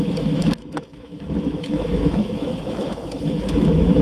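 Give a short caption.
Road bicycle riding at speed: a steady whir of tyres and drivetrain on asphalt, heard through a bike-mounted action camera.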